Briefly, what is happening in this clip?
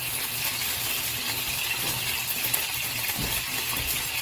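Longganisa sausages sizzling steadily as they fry in a nonstick pan, with a few light clicks of metal tongs and a knife against the pan.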